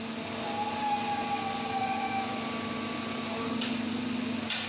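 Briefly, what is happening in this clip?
HFU-3A hydraulic underground core drilling rig running with a steady mechanical hum, broken by a few short, sharp knocks.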